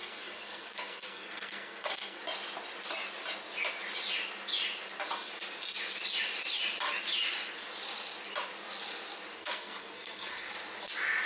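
A spatula scraping and knocking against a nonstick frying pan as dry-roasted whole spice seeds (mustard, fenugreek, fennel, cumin) are scraped out and rattle into a steel mixer-grinder jar. Irregular clicks and scrapes.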